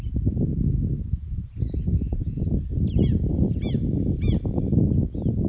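Outdoor nature soundscape: a steady high-pitched insect drone, and a bird giving about three quick arched calls half a second apart a little after halfway, all over a heavy, irregular low rumbling noise.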